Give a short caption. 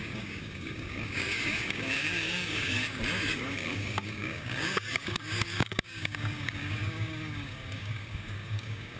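A pack of motocross bikes racing, heard from close behind, with the nearest two-stroke engine's pitch rising and falling as the throttle is opened and closed.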